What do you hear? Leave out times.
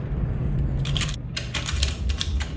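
Small metal hardware clicking and clinking as bolts and a castor mounting plate are handled and tightened onto aluminium extrusion with a hand driver.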